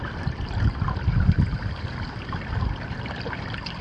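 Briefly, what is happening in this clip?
Water trickling in a small creek pool.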